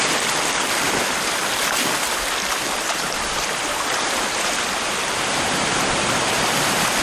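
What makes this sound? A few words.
wind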